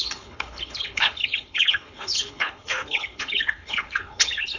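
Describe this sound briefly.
Budgerigar chattering: a near-continuous stream of quick chirps, clicks and warbles, with a few short pauses.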